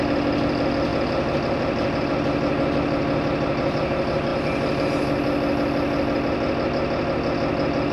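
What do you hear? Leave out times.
Engine of a Solaris Urbino 15 city bus, heard from on board, running at a steady, unchanging pitch.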